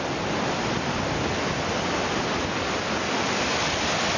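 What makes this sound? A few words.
waterfall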